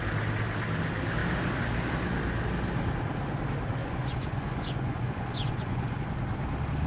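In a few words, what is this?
vehicle engine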